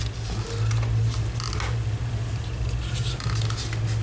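Light scattered clicks and scrapes of hands handling a plastic laser toner cartridge and its PCR roller, over a steady low hum.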